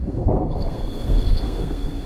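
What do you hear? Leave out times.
Outdoor field ambience.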